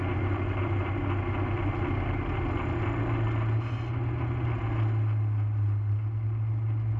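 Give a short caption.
ATV engine pulling away from a stop.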